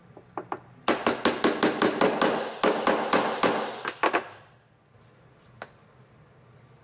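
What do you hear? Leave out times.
A steel claw hammer striking a wooden dowel handle, driving it into the hole of a wooden mallet head.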